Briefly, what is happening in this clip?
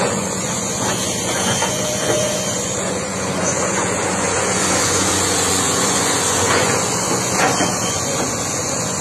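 Komatsu crawler excavator's diesel engine running steadily as the boom and bucket are worked, with a few short knocks.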